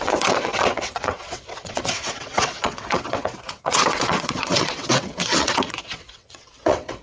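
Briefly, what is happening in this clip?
Doll packaging of cardboard and clear plastic being handled and worked open, with irregular crinkling, crackling and tearing.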